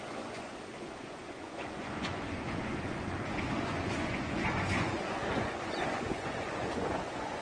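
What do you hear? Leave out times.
Steady rush of storm wind through trees with heavy rain, the wind buffeting the microphone.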